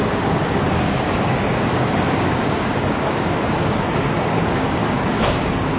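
Steady, loud machinery noise from a roller heat-transfer printing line running in the workshop, an even rumble and hiss with no rhythm, and a brief click about five seconds in.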